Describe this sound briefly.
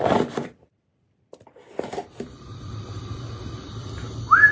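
Cardboard box being handled, with rustling, scraping and a few knocks.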